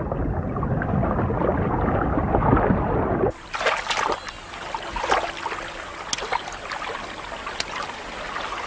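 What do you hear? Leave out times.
Giant otters swimming and splashing.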